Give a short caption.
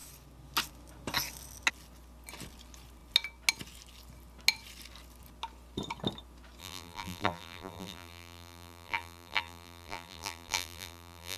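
Kitchen utensils clinking and knocking against glass and ceramic bowls while salad ingredients are added and mixed. The sharp clinks are scattered.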